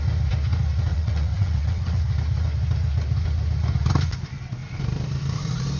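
Motorcycle engine running with a loud, pulsing low rumble as the bike rolls slowly through a turn. About four seconds in there is a sharp clunk and the engine note drops. Wind noise on the microphone builds near the end.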